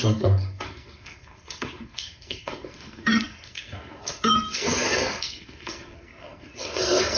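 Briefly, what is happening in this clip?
Two people slurping udon noodles and chewing, in irregular short bursts, with occasional clicks of chopsticks and spoons against bowls and the pan.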